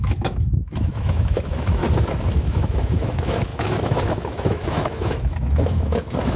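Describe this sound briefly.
Paper carry bags and rubbish rustling and crinkling as they are rummaged through and pulled out of a dumpster, with a steady low rumble underneath.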